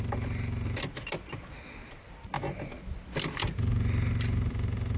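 Ligier X-Too microcar's small two-cylinder diesel idling, switched off with the key about a second in. After a short pause with keys clicking and jangling at the ignition, it is started again and catches after a brief crank, settling back to a steady idle.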